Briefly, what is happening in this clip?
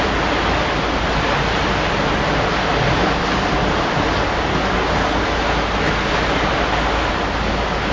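Lake Superior waves washing steadily against a rocky shoreline, with wind. It is a continuous rush that swells gently, with no single wave standing out.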